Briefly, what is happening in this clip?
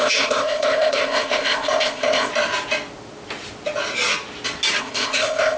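A utensil stirring grated soap into hot water in a large aluminium stockpot, with quick clinks and scrapes against the pot's sides.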